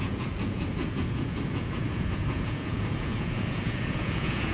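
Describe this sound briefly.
Molli 900 mm narrow-gauge steam locomotive 99 2324-4 pulling away with a train.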